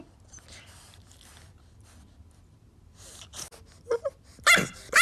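English bulldog puppy play-barking: quiet at first, then two loud barks in quick succession near the end.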